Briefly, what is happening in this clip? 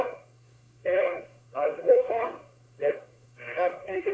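A man speaking in Persian (Dari) in short phrases with brief pauses, over a steady low electrical hum.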